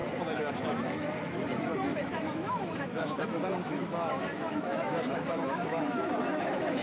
Place de l'Albertine, Bruxelles, Belgium - Balance ton bar demonstration
Demontstration to boycott bars and discos and denounce drug-related sexual abuse in them.
There have been a lot of testimonies along the evening, in this recording you can hear some journalists making interviews of participants.
Tech Note : Sony PCM-D100 internal microphones.